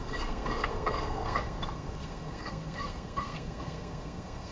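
Light metallic clicks and clinks as a valve spring compressor tool is worked into place on a Honda K20 cylinder head's valve spring retainer, about a dozen small ticks over the first three and a half seconds, then fainter.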